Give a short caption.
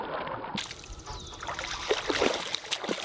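Pond water splashing and sloshing irregularly, with several sharper splashes, as a bass thrashes at the surface on a topwater frog.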